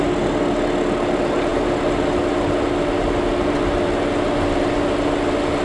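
A car driving steadily, its engine giving a constant drone over a wash of road noise.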